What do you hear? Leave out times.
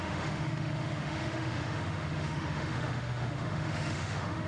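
Diesel freight train sound running steadily.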